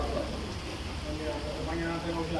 Descripción
Sonido Tónico: Lluvia, gente hablando
Señal sonora: Carros pasando y grito
Micrófono dinámico (Celular)
Altura 1.33 cm
Duración 3:13
Grabado por Luis Miguel Henao - Daniel Zuluaga Pérez
23 September 2021, ~16:00